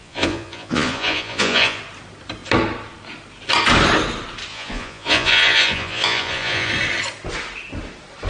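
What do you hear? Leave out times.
Serrated kitchen knife slicing a radish held on a spiked vegetable-holding board: repeated sharp knocks of the blade on the cutting board, with rasping sawing strokes in between.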